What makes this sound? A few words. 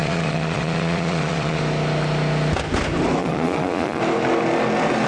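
car burnout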